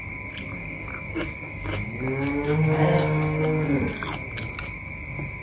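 A person eating noodles with a spoon: chewing, slurping and small spoon clicks. About one and a half seconds in comes a long, closed-mouth 'mmm' of enjoyment lasting about two seconds, rising and then falling slightly in pitch; it is the loudest sound.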